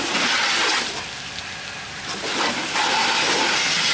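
High-pressure washer jet spraying water onto a car's tyre and wheel arch: a loud, steady hiss and splatter. It drops away for about a second, a little after the start, then comes back at full strength.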